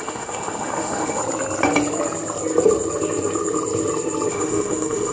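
Chicken curry bubbling at a boil in a clay pot, with two light knocks about one and a half and two and a half seconds in as the clay lid is set on.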